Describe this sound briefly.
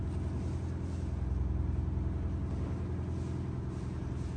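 Boat engine running steadily.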